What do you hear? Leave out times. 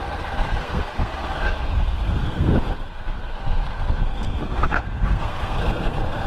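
Sport motorcycle running under way, with heavy wind buffeting on the microphone.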